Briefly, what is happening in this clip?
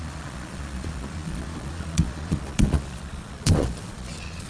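Hands and feet thudding on an inflatable air track as a gymnast tumbles along it, the thuds coming in loose clusters of several strikes. Birds call faintly in the background.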